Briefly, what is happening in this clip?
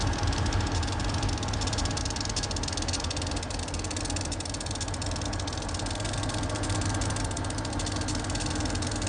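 Diesel locomotive engine running steadily with a deep rumble as the train approaches and passes.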